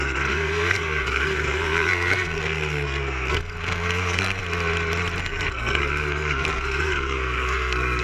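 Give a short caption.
Motocross dirt bike engine heard on board, revving up and dropping back again and again as the bike is ridden around the track.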